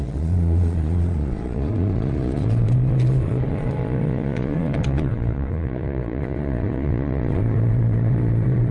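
Pontiac Vibe GT's 2ZZ-GE inline-four and road noise heard from inside the cabin while driving. The engine note rises and holds, drops about five and a half seconds in, then holds steady again.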